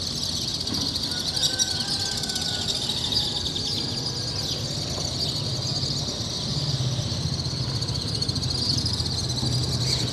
Hundreds of swallows nest in the ancient walls of the Medina
They wake you up at dawn
Recorded on a rooftop, with a Zoom H2
Fes, Morocco